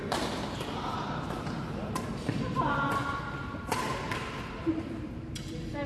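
Badminton rackets hitting a shuttlecock in a doubles rally: about five sharp strikes, one to two seconds apart, with voices in the background.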